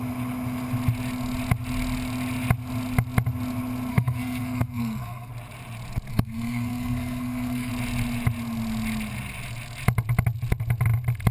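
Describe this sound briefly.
Off-road vehicle's engine running as it drives over a sandy dirt track.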